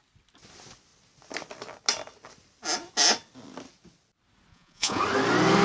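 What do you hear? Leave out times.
A few light knocks as an early-1970s Hotpoint Light 'n' Easy upright vacuum cleaner is handled.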